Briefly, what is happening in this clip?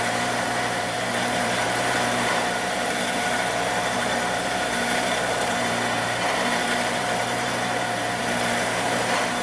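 Drill press motor running steadily while drilling pilot holes for small wood screws in an MDF block.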